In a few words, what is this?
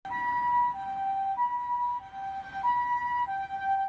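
ambulance siren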